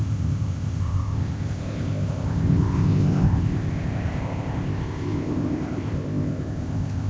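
A motor engine running steadily nearby, a low rumble that swells a little about two and a half seconds in, with a couple of faint short chirps over it.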